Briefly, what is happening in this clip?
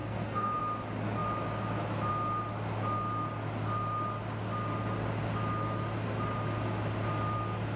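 A backup alarm beeping steadily in evenly spaced beeps, over the loud steady drone of a Roadtec RX500 cold planer's diesel engine and the noise of the machine milling off the asphalt.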